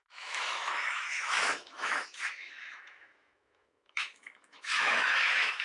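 Cardboard shipping box handled by gloved hands: stretches of scraping and rustling on the cardboard and tape, with a sharp tap partway through.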